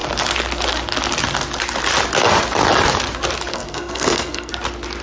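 Clear plastic packaging crinkling and rustling as pillowcases are handled and pulled out of the bag. It is loudest for about a second near the middle, with a shorter crinkle later.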